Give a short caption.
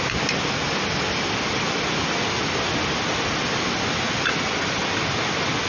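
Steady rushing of a river, with a few light clinks and knocks of cooking utensils now and then.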